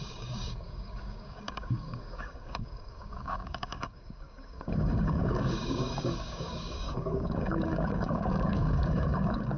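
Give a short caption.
Scuba diver breathing through a regulator underwater: four breaths, each a hiss on the inhalation with a rumble of exhaled bubbles, with quieter stretches between them.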